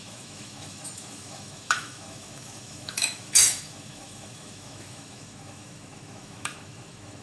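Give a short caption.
Fenugreek seeds frying in hot oil in a kadai, with a steady faint sizzle. Over it come several short, sharp metallic clinks of kitchenware.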